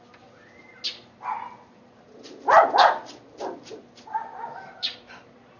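Bird's sharp, repeated alarm calls while mobbing a cat: short high chips mixed with harsher scolding calls, the loudest a pair about two and a half seconds in.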